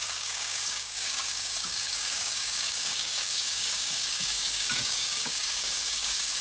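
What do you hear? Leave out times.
Beef striploin steaks sizzling as they sear in a hot non-stick frying pan.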